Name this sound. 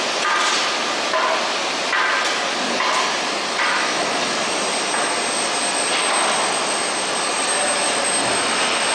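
hammer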